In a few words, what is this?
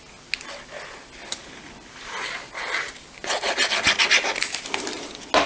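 paper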